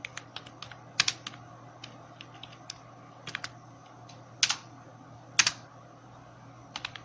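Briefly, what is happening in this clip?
Computer keyboard typing in uneven runs of keystrokes, with a few louder single key presses standing out. A steady low hum lies underneath.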